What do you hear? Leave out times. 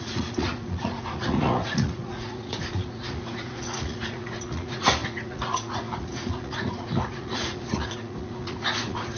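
A puppy and an adult dog play-wrestling.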